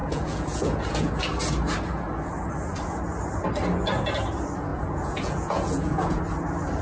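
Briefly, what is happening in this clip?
A few scattered knocks and clanks from a light plate-loaded barbell being picked up and lifted onto the shoulders, over a steady low background hum.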